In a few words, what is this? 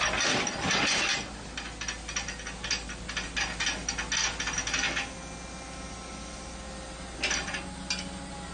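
excavator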